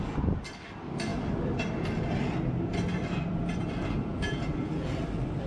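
Metal spatula knocking and scraping on a large flat griddle (tawa) as pav bhaji is mashed and spread, about two sharp clinking strokes a second with a brief metallic ring. Underneath is a low, steady rumble of street traffic.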